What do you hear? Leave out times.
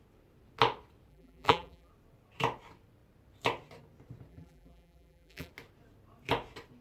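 Kitchen knife cutting a green bell pepper on a wooden cutting board.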